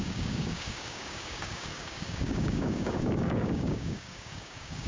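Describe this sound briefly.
Gusts of wind rumbling on the microphone, with light metallic clinks of a horse's curb bit, its rings and chain jingling as it is fitted into the mouth.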